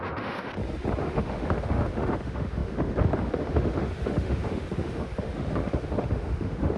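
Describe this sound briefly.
Wind buffeting the microphone in uneven gusts, strong enough that she can hardly stand.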